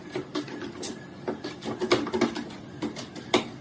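Cat scrabbling inside a hooded plastic litter box: irregular scratches, scrapes and clicks of litter and a plastic scoop knocking against the box, busiest about two seconds in, with one sharp click about three and a half seconds in.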